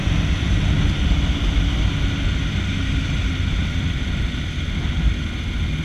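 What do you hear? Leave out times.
Motorcycle engine running while riding, with wind noise on the on-board camera's microphone.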